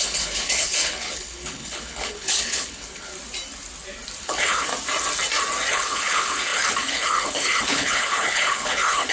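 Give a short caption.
Chopped onions sizzling as they fry in groundnut oil in an aluminium pressure cooker, with a metal spoon clicking and scraping against the pot as they are stirred.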